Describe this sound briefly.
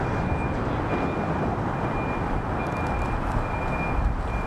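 Railcar mover's engine running as it comes slowly along street track, a steady rumble.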